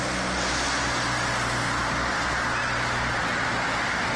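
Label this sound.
traffic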